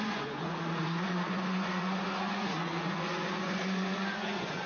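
World Rally Car's turbocharged four-cylinder engine running hard at high revs under acceleration. Its note drops about half a second in, as at a gear change, then holds steady with a slight dip near the middle before fading just before the end.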